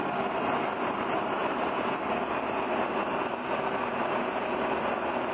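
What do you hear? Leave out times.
Horizontal boring mill running steadily, its spindle and faceplate turning a shaft during a turning and facing pass. It makes a steady machine hum with one constant tone that neither rises nor falls.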